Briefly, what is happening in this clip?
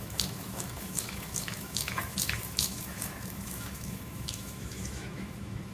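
A Bengal cat's claws scrabbling on a hardwood floor as it spins around.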